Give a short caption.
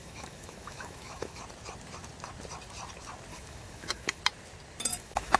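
Steady light background of rain and a small campfire with faint scattered crackles.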